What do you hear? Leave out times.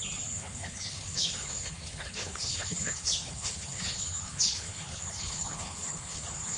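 Small birds chirping.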